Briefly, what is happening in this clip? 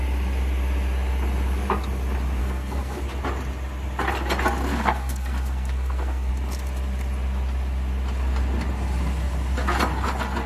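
Amphibious excavator's diesel engine running steadily with a deep, even hum as the machine works its pontoon tracks off the bank and into the water.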